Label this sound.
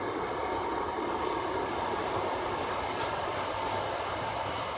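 vehicle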